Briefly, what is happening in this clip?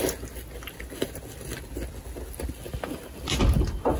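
Baby raccoons wrestling in wood-shaving bedding: faint rustling, scratching and small clicks, with a few soft thumps.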